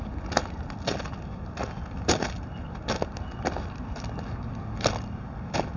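Footsteps crunching on gravel track ballast, about a step and a half per second, over a steady low rumble.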